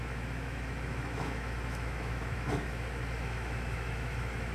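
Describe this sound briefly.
Heavy machinery engine running steadily with a low rumble.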